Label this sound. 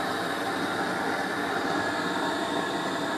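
gas torch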